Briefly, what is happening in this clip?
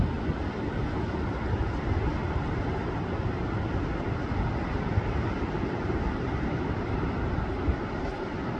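Pacific surf rushing steadily onto the beach.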